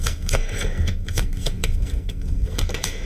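A tarot deck being shuffled by hand: a run of quick, irregular card flicks and snaps.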